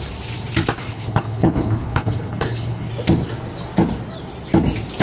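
A butcher's cleaver chopping mutton on a wooden block: about ten sharp chops, unevenly spaced, roughly one every half second to second.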